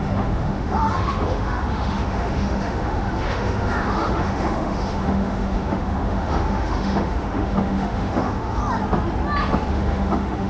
Ptuj, Slovenia - overlooking ptuj
overlooking the town of ptuj from the hilltop castle. ptuj seems to be under construction in every direction - you can hear hammers and bulldozers from all over town.